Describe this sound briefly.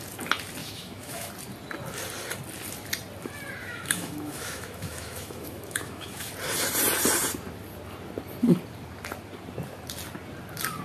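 Close-up wet chewing and lip smacking of chicken curry and rice eaten by hand, with scattered small clicks and squelches as fingers mix the rice.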